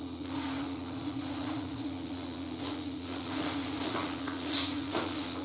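A steady low electrical hum with a few faint rustles and soft clicks of a person shifting on a bed and handling clothing.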